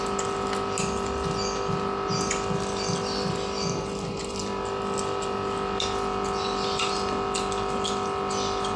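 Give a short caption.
Eating by hand: scattered short wet clicks and smacks of chewing and of fingers picking at fried fish and rice, over a steady background hum.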